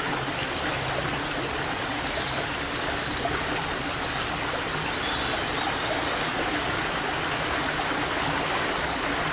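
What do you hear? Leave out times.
Small mountain stream running steadily over stones with a constant rushing trickle.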